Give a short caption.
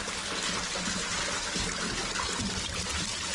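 Underground waterfall pouring and splashing steadily down a cave's rock face close by.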